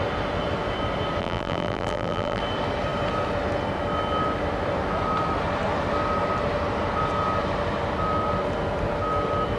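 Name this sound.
reversing alarm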